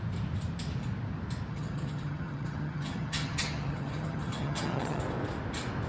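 A few irregular light clicks and ticks from hands working on a steel-pipe frame and its wire-mesh panels, over a low steady background hum.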